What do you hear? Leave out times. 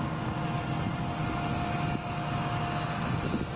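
Claas Jaguar 970 forage harvester chopping sorghum, its MAN V8 engine working under load. A steady whine sits over a low rumble.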